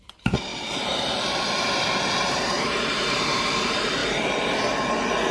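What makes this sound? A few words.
gas torch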